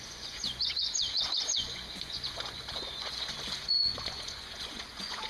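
A small songbird singing: a quick run of about seven high, falling whistled notes about half a second in, then a single short high note midway.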